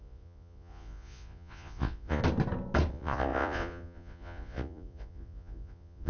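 A new washing-machine agitator knocking and thunking as it is handled and lowered into the washer tub: a run of irregular knocks, the loudest about two and a half seconds in.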